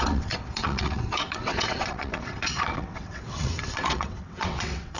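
Metal clicks and clinks of rear drum brake hardware on a Dodge Dakota, the self-adjuster lever and linkage, being worked into place by hand against the brake shoe. The clicks are sharp and irregular and come many times.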